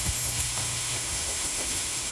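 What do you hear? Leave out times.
Steady sizzling hiss of food frying in a pan.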